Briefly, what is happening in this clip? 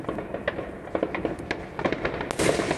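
Aerial fireworks going off in a dense barrage: many rapid bangs and crackles, one on top of another.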